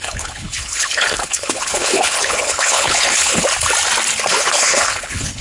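Water splashing and dripping as a large fish is pulled out of shallow water by hand and carried dripping. A run of sharp wet slaps and drips builds about half a second in, is loudest in the middle, and eases off near the end.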